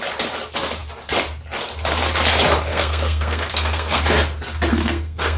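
Plastic wrapper of a small food packet crinkling and rustling as it is handled and torn open, in short irregular bursts. A low steady hum runs underneath from about one and a half seconds in.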